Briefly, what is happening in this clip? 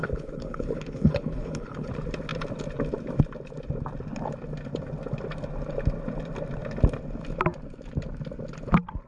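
Underwater ambience picked up by a submerged camera.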